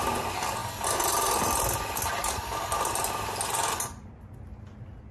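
A small power tool runs steadily for about five seconds, a little louder about a second in, then cuts off near the end.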